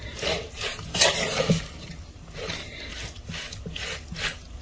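Oiled, pickled eggplant strips being tossed and mixed by hand in a plastic bowl: soft, irregular wet squishing and rustling, a little louder about a second in and near the end.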